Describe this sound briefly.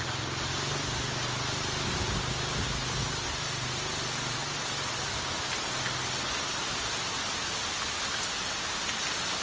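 Steady rain falling, an even hiss.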